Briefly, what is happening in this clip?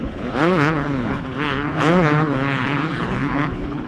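Several two-stroke motocross bikes racing, their engines revving up and down as riders work the throttle through turns and jumps.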